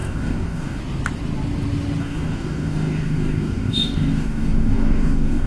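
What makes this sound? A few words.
vehicle engine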